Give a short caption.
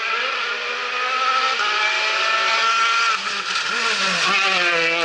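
Rally cars on a gravel stage driven flat out past the roadside, engines revving high and dropping back again and again with gear changes and lifts, over a steady hiss of tyres on loose gravel. The sound changes abruptly a few times as separate passes are cut together.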